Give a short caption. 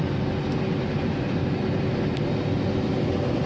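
Steady jet cabin noise inside an Airbus A321neo during descent, heard from a window seat over the wing: the engines and rushing air make an even roar.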